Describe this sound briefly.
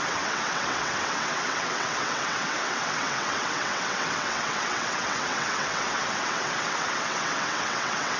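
Heavy rain pouring down in a loud, steady hiss that never lets up, heard from under a corrugated metal roof.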